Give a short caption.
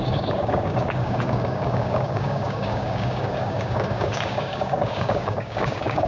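Bicycle rolling along a road: steady tyre and wind noise on the microphone.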